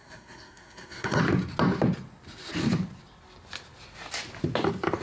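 MDF router template knocking and scraping against a wooden box as it is shifted into place, with clicks and knocks from a plastic spring clamp being fitted. The sounds come in several short clusters rather than steadily.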